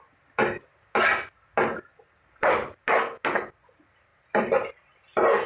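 Metal spatula scraping and knocking against a wok while shredded cabbage and carrot are stir-fried, in about nine short strokes at an irregular pace.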